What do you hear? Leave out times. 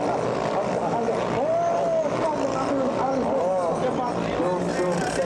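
Several 6–7 horsepower ketinting long-tail racing boat engines running at full throttle together, a dense droning whine whose pitches keep bending up and down as the boats race past.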